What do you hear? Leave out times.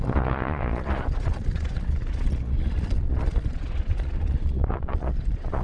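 Mountain bike descending fast on a dry dirt trail: wind buffets the chest-mounted action camera's microphone in a steady low rumble, over the sound of tyres running on loose dirt and gravel and the bike rattling.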